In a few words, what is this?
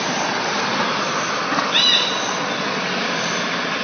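cicadas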